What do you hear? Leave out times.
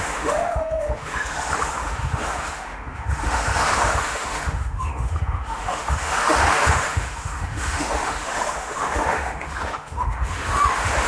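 Small sea waves washing in the shallows.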